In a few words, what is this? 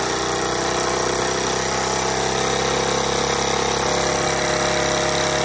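steam engine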